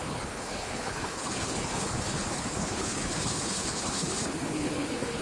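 New Holland CX5.90 Hillside combine harvester's diesel engine and machinery running loudly and steadily, with its unloading auger out over a grain truck. A brighter, higher hiss joins in from about a second in and stops about three seconds later.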